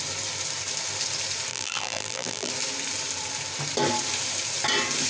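Chana dal frying and sizzling in oil in a metal pot, stirred with a spoon that scrapes and knocks against the pot a few times, about one and a half, three and a half and four and a half seconds in.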